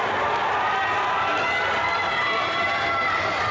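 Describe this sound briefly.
Spectators shouting and cheering the runners on, many voices overlapping at a steady loud level.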